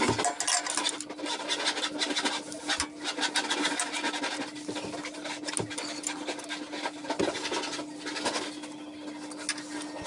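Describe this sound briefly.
Metal hand tools and bolts clinking and scraping against a tractor's transmission housing over a steady low hum.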